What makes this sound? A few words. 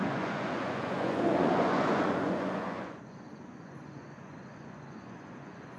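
vehicle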